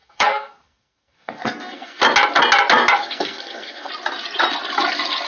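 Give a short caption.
Toilet flushing.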